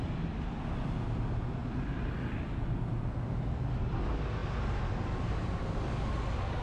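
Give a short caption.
Busy city street traffic: buses, lorries and cars running past.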